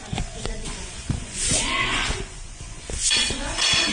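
Metal snake tongs clicking and knocking on a tiled floor as a baby Indian spectacled cobra is pinned and grabbed, with two long hisses, the first about a second in and the second near the end.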